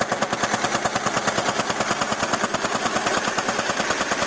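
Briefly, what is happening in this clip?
Ursus C-451 tractor's single-cylinder two-stroke hot-bulb engine running under load while pulling a disc harrow, its exhaust a rapid, even pop-pop-pop like a machine gun.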